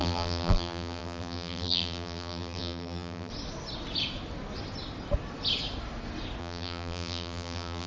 Bucharest WLD 2011
North Railway Station.Matache Market. Popa Tatu Str. Cismigiu Park.